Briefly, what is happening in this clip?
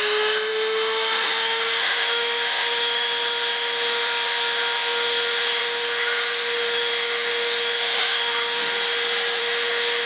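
Dibea F6 cordless stick vacuum switched on with a click.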